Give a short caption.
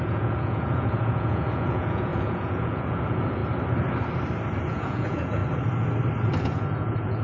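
Truck engine and road noise heard from inside the cab while driving, a steady low drone.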